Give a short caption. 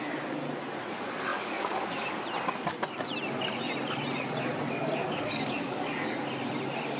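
Outdoor ambience: a steady background hiss and rumble.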